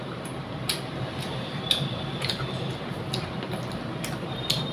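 Fingers mixing rice on a ceramic plate, with sharp clicks, some briefly ringing, at irregular intervals about once a second as the fingers tap the plate, over a steady low hum.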